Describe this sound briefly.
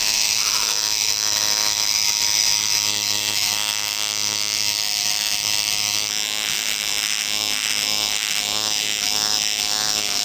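Electric tattoo machine buzzing steadily as its needle is run along the lines of a tattoo in skin.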